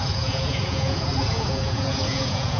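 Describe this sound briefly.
Insects chirring steadily in several high, thin tones.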